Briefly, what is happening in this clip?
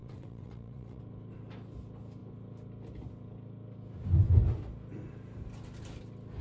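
Scattered knocks and thuds over a steady low hum.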